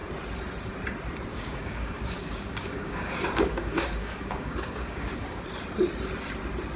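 Udon noodles being slurped in through the lips, loudest about halfway through, with a short knock near the end. Faint, short, high falling chirps come and go in the background.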